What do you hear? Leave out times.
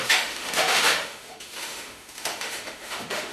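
Latex 260 modelling balloons squeaking and rubbing against each other as they are twisted and woven together.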